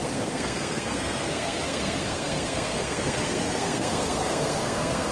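Steady rush of stream water pouring over rocks in small cascades, an even, unbroken noise.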